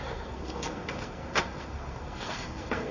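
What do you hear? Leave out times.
Stainless steel kitchen tongs clicking and knocking lightly while lifting a rack of cooked pork ribs out of a tin-foil pan, over a steady low rumble. A few short, sharp clicks.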